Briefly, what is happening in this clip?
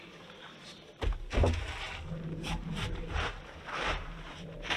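A long peeled wooden pole laid onto a roof of other poles.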